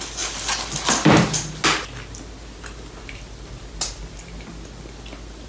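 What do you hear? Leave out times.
Groceries and their packaging handled on a table: a few knocks and bumps.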